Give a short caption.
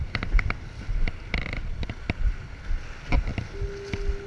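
Footsteps and knocks on the stone blocks of a lake breakwall, with waves lapping and splashing against the rocks and wind rumbling on the microphone.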